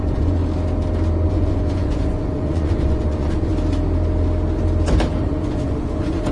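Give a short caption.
Steady low drone of a 56-foot Carver Voyager motor yacht's engines running underway, heard inside the pilot house, with a few short knocks scattered through it.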